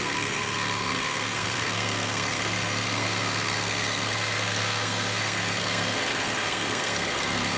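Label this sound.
impact wrench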